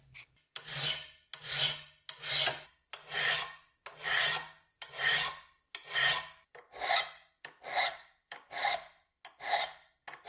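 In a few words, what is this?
sanding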